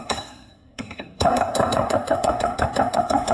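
Wire potato masher knocking and clinking against a glass mixing bowl while mashing boiled sweet potato: a few knocks, a short pause, then a fast, even run of clinks, about six a second.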